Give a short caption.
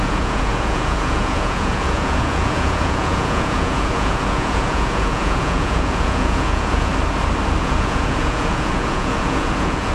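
Passenger ferry underway: a steady low drone from the ship's engines, with an even rushing noise over it.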